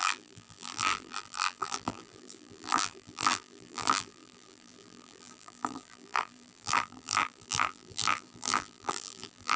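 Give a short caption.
Kitchen knife dicing raw peeled potatoes on a wooden cutting board: irregular runs of sharp taps as the blade cuts through and strikes the board.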